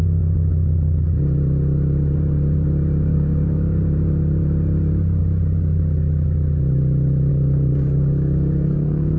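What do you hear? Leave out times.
Yamaha MT-07 (FZ-07) 689 cc parallel-twin engine and exhaust under way, heard raw from the rider's position without wind noise. Its note climbs under throttle and drops suddenly several times as the throttle is rolled off or a gear is changed.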